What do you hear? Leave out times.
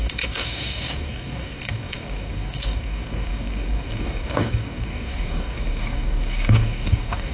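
Rolleiflex Standard twin-lens reflex camera being worked by hand: scattered small mechanical clicks and handling noise.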